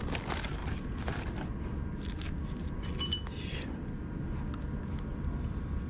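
Small car parts in plastic bags rustling and a long control cable scraping over carpet as they are handled, with a light metallic clink about three seconds in. A steady low rumble runs underneath.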